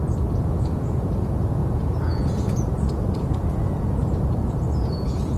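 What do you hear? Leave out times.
Birds chirping in short, quick clusters of high notes over a steady low background rumble, like a recorded outdoor ambience.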